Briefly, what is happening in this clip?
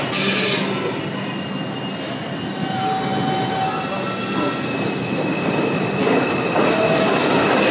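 R142 subway train moving through an underground station.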